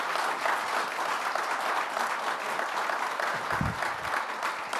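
Audience applauding: many hands clapping in a steady patter, with a brief low thump about four seconds in.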